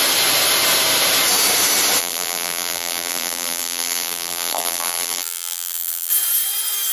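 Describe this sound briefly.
Makita plunge-cut track saw running along its guide rail and cutting through a wooden slab, with a dust-extractor hose on it. A few short knocks come first as the rail is set.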